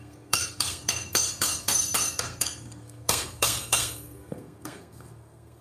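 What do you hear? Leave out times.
A hammer striking the back of a steel blade driven into a wooden handle blank.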